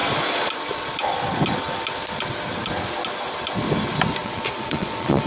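Sharp ticks from the steel rail, irregular but about two a second, over a thin steady whine and a low rumble that swells from about a second in. This is the rail carrying the sound of an approaching freight train before the train comes into sight.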